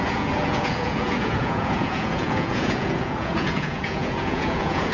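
Space Mountain roller coaster train rattling and rumbling along its steel track, heard from on board.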